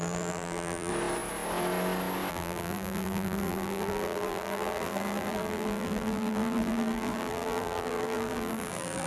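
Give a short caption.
Duramax 6.6-litre V8 turbodiesel pickup making a full-throttle pull on a chassis dyno.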